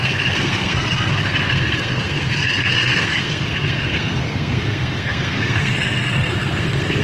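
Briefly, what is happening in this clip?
Diesel locomotive engine running under power as it hauls a train of oil tank wagons away, a steady low drone.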